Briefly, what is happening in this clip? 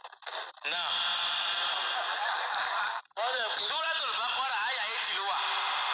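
A person's voice speaking loudly and continuously, with short pauses. It sounds thin, with little bass.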